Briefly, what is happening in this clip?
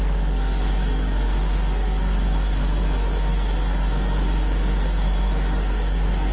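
Steady, deep machine hum with several fainter steady tones above it, unchanging in pitch and level.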